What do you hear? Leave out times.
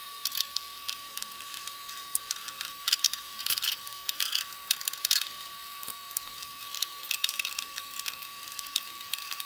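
Scattered small clicks and ticks of pendant light cords and canopies being handled as the cords are coiled up to take up slack, over a steady hiss with a faint steady high tone.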